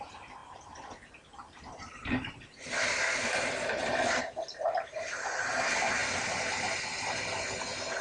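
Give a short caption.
Lemonade poured from a clear measuring jug into a container over a kitchen sink, in three long pours. Between the pours come a few sharp knocks of the jug and container.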